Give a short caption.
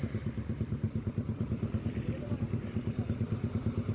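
Yamaha Jupiter MX King 150's single-cylinder four-stroke engine idling with a steady, evenly pulsing beat while the bike waits at a stop.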